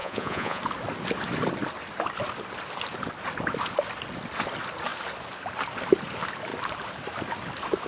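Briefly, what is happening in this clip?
Small waves lapping and slapping against the hull of an inflatable packraft, with light clicks, knocks and rustles of fishing tackle being handled.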